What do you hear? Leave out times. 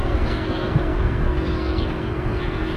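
Street ambience: a steady mechanical hum over a low rumble, likely a vehicle running nearby, with faint short high chirps scattered through.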